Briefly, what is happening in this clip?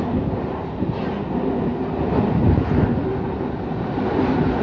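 Siemens EMU suburban local train accelerating, heard from its open doorway.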